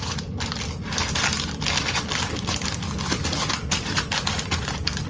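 Baking paper lining a loaf tin crinkling and rustling in a steady run of irregular crackles as hands press and shape bread dough into it.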